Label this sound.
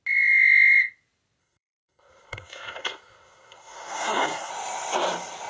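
steam locomotive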